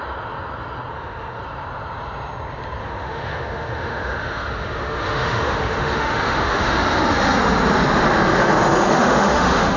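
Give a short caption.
Twin-jet airliner flying in low and passing overhead, its jet engine noise growing steadily louder.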